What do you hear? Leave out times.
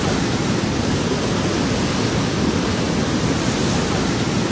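Whitewater of a fast, high-running river rushing over rocks and rapids: a dense, steady rushing of water, heaviest in the low range, with no let-up.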